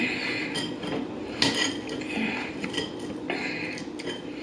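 Fork scraping and clinking against a plate while gathering up salad: sharp clinks about a second apart, with scraping in between.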